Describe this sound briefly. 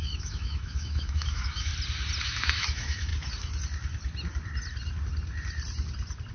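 Outdoor ambience of many small birds chirping over a steady low rumble.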